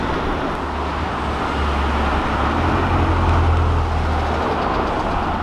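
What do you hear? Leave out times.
City street traffic: car engines running and accelerating past.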